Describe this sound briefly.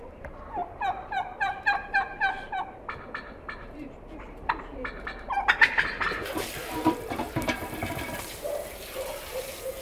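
A domestic fowl calls in a quick run of about eight evenly spaced notes.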